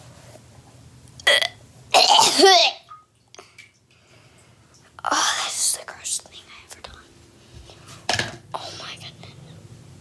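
A young person's wordless vocal noises of disgust: a short sound, then a louder wavering cry about one and a half seconds in, followed later by a breathy rush and a single click.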